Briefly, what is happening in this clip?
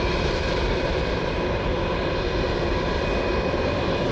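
Allison T56 turboprop engines of a Lockheed C-130H Hercules running while the aircraft stands still: a steady propeller drone with a high, thin turbine whine.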